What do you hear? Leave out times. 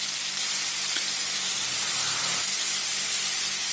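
Fish steaks frying in oil in a pan: a steady sizzling hiss.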